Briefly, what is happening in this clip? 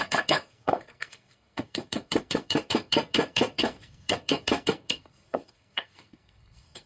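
Hammer striking a punch against an old steel vise body to drive out a pin.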